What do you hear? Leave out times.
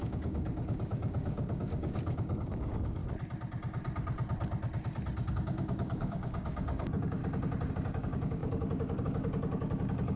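Outrigger fishing boat's engine running steadily, with a fast even firing rhythm.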